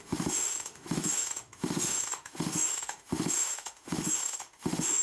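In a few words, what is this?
chainsaw starter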